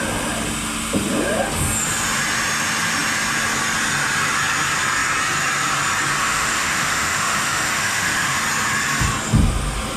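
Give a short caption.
Kia H63 horizontal machining centre running with a steady mechanical hum.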